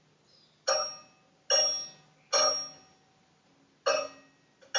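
Five sharp metallic pings, roughly a second apart, each ringing out briefly, from the blade and blade-tension clamp of a Makita SJ401 scroll saw as the blade tension is set.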